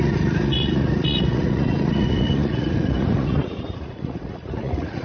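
Motorcycle engine running steadily under way, its low hum dropping out suddenly about three and a half seconds in, leaving a quieter rushing noise. Two short high beeps sound about half a second in.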